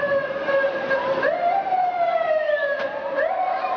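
A siren wailing: one steady tone that jumps up in pitch twice and slides slowly back down in between.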